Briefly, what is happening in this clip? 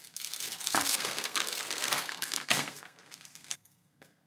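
Plastic bag crinkling and rustling in long bursts as it is handled, through about the first two-thirds.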